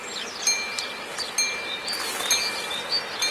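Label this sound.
crossing bell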